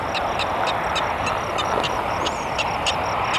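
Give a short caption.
Prairie dog calling from its burrow.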